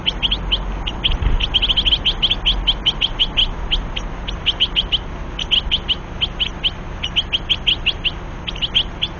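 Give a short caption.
Goldfinch calling.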